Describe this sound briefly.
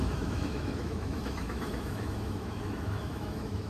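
Autorack freight cars rolling over a steel girder railroad bridge.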